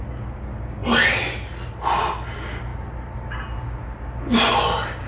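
A man breathing hard under the strain of heavy barbell bench-press reps: four sharp, gasping breaths, about a second in, at two seconds, around four and a half seconds and near the end, over a steady low hum.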